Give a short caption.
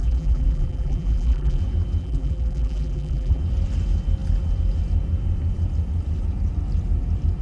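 Harbour waterfront ambience: a steady low rumble.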